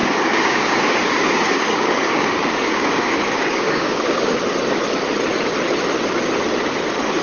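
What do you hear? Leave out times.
Creek water rushing over rocks in small rapids, a steady, even rush of whitewater.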